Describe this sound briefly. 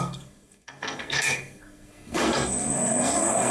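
A series of sharp clunks from a Colchester metal lathe.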